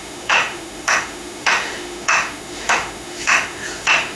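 Wooden kendama ball clacking into the cups again and again as it is juggled between them. The sharp clacks come in a steady rhythm, a little under two a second, each with a short ring.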